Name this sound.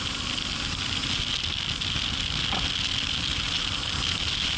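motorcycle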